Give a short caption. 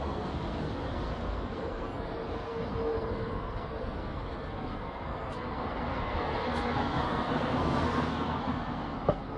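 Street traffic noise: a steady rumble and hiss of passing road vehicles.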